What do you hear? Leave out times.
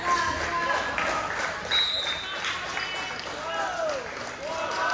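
Volleyball rally in a school gym: the ball is served and struck back and forth with sharp slaps, while players and spectators call out, all echoing in the large hall.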